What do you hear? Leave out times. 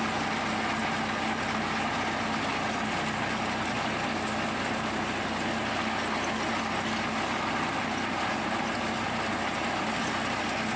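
Massey Ferguson tractor's diesel engine running steadily under load, driving a PTO chain trencher as it cuts through soil. The sound is a constant, even drone with no change in pace.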